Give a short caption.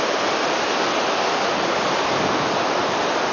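River rapids: water rushing steadily over and around rocks in a shallow, fast-flowing river.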